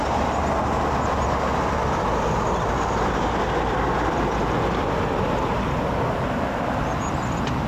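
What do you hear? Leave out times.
Steady rumble of road traffic passing on a nearby road.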